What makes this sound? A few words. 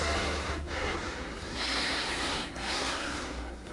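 breathing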